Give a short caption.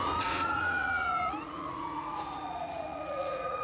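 Several emergency-vehicle sirens wailing at once, their pitches sweeping up and down out of step with one another, over a low vehicle rumble.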